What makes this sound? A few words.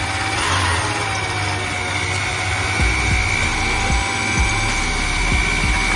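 motor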